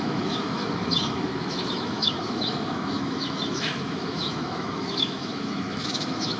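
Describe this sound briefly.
Outdoor ambience of many short, high bird chirps scattered throughout, over a steady background hiss.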